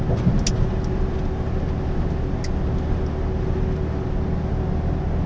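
Steady drone of a lorry's engine and road noise heard inside the cab while driving on the motorway, with a constant hum running through it. Two brief faint ticks come about one second and two and a half seconds in.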